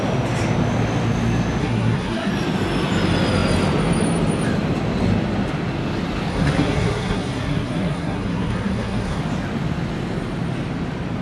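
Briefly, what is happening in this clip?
ICE 4 high-speed electric multiple unit passing, with the steady low rumble of its coaches running over the track.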